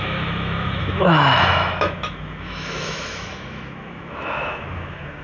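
A man's heavy sigh, his voice falling in pitch, about a second in, from someone too full to keep eating. Softer breaths and the click of a metal fork against a ceramic plate follow.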